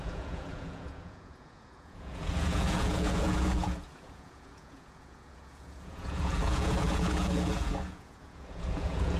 A wharf on Ulleung-do - A Wharf on Ulleung-do
wave action under a crude concrete wharf on a remote island in the East Sea